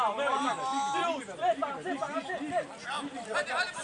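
Several people talking at once, their voices overlapping throughout.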